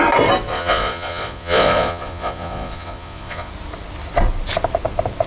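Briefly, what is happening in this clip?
Gold-plated metal parts of a giant table lighter being handled and fitted together on a workbench, with rubbing, light knocks and clinks.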